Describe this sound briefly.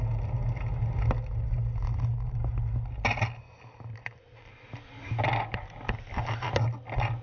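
Wind and road vibration on a handlebar-mounted GoPro Hero 4 while a bicycle rolls along, a loud steady rush with heavy low rumble.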